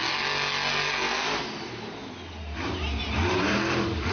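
Monster truck's supercharged V8 engine revving, easing off about halfway and climbing in pitch again near the end.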